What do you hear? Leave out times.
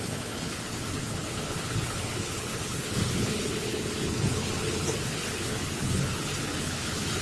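Steady low rumble of a truck's engine and road noise heard inside the cab, with an even hiss of rain and wet road underneath.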